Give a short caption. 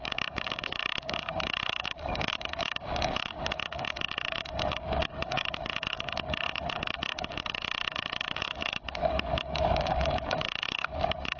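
Constant rattling and clattering from a bicycle-mounted camera jolting over a rough, sandy dirt trail, mixed with tyre and riding noise.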